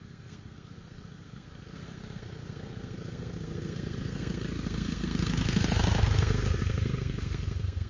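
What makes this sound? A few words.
motorcycle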